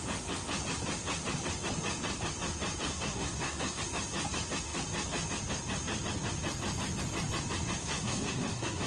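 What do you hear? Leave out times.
BR Standard Class 2MT 2-6-0 steam locomotive No. 78019 pulling away with steam hissing.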